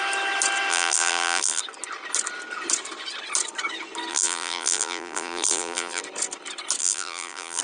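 Chef's knife halving grape tomatoes on a wooden cutting board: a sharp knock of the blade on the board about every half second. A faint steady hum stops about one and a half seconds in.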